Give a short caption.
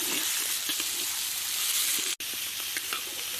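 Sliced radish sizzling in hot mustard oil in a kadhai, stirred with a flat spatula that scrapes and taps against the pan.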